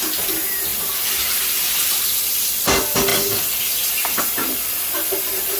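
Spoonfuls of gulgula batter frying in hot oil in a pan, a steady sizzle. A sharp knock about two and a half seconds in, the loudest sound, followed by a few lighter clinks of the spoon.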